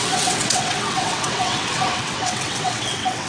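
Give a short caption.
Macaques moving about on leaf-strewn ground: scattered light clicks and rustles.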